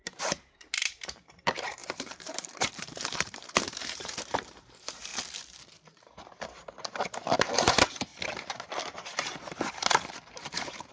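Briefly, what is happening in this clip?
Clear plastic wrap crinkling and tearing as it is stripped off a sealed 2015 Panini Contenders football card box, with many sharp crackles.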